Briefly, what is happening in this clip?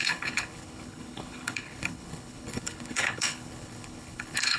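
Scattered light metallic clicks and clinks of washers and bolts handled and seated by hand in the top end of a Harley-Davidson 80 ci Evolution V-twin. They come at irregular intervals, a few louder than the rest.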